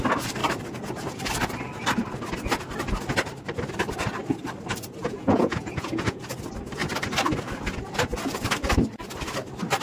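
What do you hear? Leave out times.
Sponge dabbing and rubbing wet decorative paint onto a wall: irregular soft scuffs and taps, with a few louder knocks.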